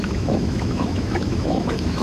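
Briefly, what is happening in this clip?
Pony biting and chewing kernels off a corn cob, with irregular crisp crunches.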